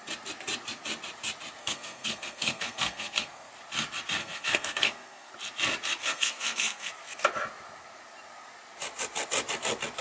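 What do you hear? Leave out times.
Knife sawing through a lemon on a wooden cutting board.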